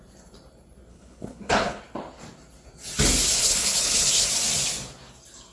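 Kitchen faucet turned on full and running into a steel sink for under two seconds, then shut off, dousing a wooden stirring stick that had caught fire. A sharp knock comes just before the water.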